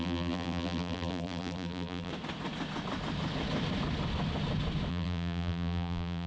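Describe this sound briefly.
Covered hopper cars of a CSX grain train rolling past, the wheels rumbling steadily on the rails.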